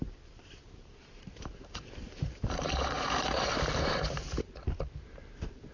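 Soft footsteps and small clicks on a forest trail. About two and a half seconds in, a dense rustling noise lasts about two seconds and stops abruptly as the handheld camera is swung round through the ferns.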